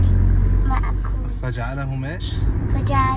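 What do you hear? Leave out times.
Loud low rumble inside a moving car's cabin, swelling and easing several times, with a voice speaking over it.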